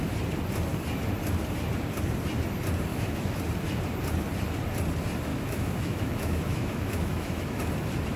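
Steam pumping engines of the Woudagemaal running steadily: a dense low rumble of machinery with a light tick about twice a second.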